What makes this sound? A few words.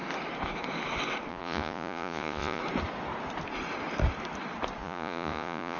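footsteps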